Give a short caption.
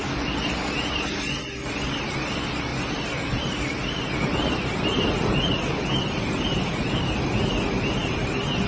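A car alarm sounding continuously.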